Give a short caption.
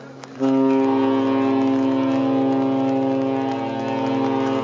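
Cruise ship horns sounding long, deep blasts in several tones at once.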